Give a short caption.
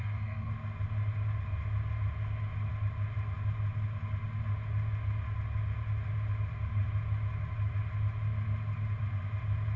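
1994 Ford Bronco engine idling steadily, heard from under the truck.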